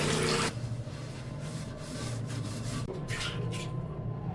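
Tap water running into a blackened karahi at the sink, shut off about half a second in. After that the wet pan is handled over the sink with a few faint, brief knocks.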